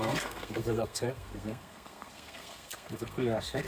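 A man's voice speaking in short phrases, with a quieter pause in the middle broken by a single sharp click.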